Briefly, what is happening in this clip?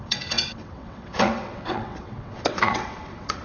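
Metal parts and tools being handled on a stripped-down milling machine's cast-iron bed: a series of separate clanks and clinks.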